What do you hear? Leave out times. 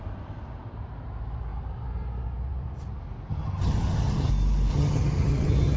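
City road traffic: motor vehicles running past with a steady low engine rumble and tyre hiss.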